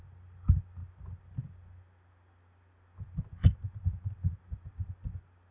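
Computer keyboard typing in two runs of quick keystrokes with a pause of about a second between them. Each keystroke is a dull, low thud, with a faint low hum underneath.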